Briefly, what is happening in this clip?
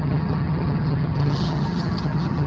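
Inside a moving car: steady low rumble of road and engine noise.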